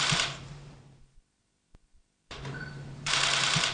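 Camera shutters firing in quick bursts, twice: once at the start and again about three seconds in, each burst lasting about half a second.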